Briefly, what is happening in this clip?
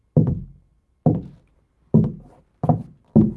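Foley footsteps performed to picture.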